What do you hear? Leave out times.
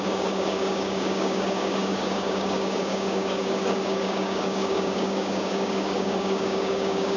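Paddle-wheel boat under way: a steady low hum from its engine over the rushing, churning water of the paddle wheel and wake.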